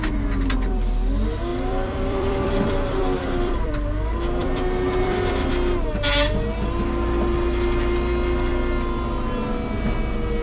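Tractor diesel engine running hard, heard from inside the cab; its pitch sags and recovers three times as the front loader takes the load. A short hiss comes about five and a half seconds in.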